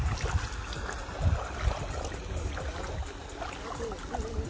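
Footsteps wading through shallow water in rubber clogs, with irregular splashing and sloshing at each step.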